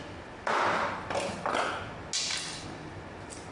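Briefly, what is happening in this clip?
Knife chopping through tuna flesh onto a cutting board: a handful of sharp knocks with short ringing tails.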